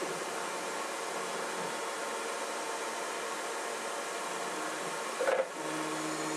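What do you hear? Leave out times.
Denford Orac CNC lathe running, its tool turning a 6082-T6 aluminium bar down in shallow passes: a steady mechanical whirr.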